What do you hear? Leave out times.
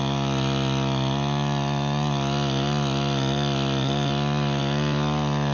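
iBell two-stroke petrol chainsaw held at full throttle, its chain cutting through a dry, dead tree stump.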